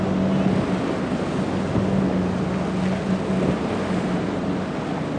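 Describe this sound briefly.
Outboard engine running steadily as a center-console boat passes at speed, over rushing spray and waves, with wind on the microphone.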